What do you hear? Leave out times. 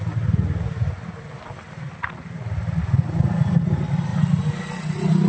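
Royal Enfield motorcycle engine running as the bike rides past at low speed, a low, pulsing exhaust note that swells a couple of times.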